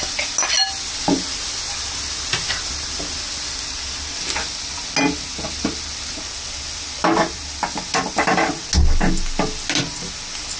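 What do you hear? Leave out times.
Cooked rice being stirred and tossed into Schezwan chicken fried rice in a hot frying pan with a steel ladle. A steady sizzle runs under irregular scrapes and clinks of the ladle against the pan.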